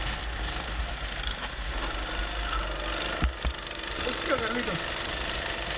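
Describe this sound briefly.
Single-cylinder Honda 270cc four-stroke kart engine running steadily at racing speed, heard close up from the kart.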